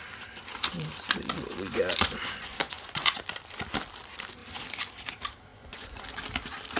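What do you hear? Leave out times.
Plastic packaging wrap crinkling and rustling in irregular bursts as a handheld radio is pulled out and unwrapped.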